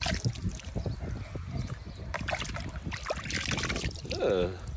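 Water trickling and splashing as pieces of raw meat are squeezed and lifted out of a plastic basin of water, the water streaming back into the basin. Near the end a short pitched call falls in pitch.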